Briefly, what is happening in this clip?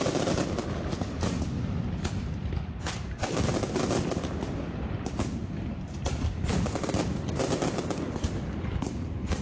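Mascletà firecrackers going off in a dense, rapid run of loud bangs that merge into a rumbling echo.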